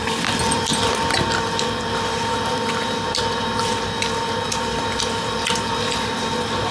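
Fingers stirring and squeezing water-soaked rice in a steel bowl: soft wet squishing with scattered sharp little clicks and clinks against the bowl, one or two a second.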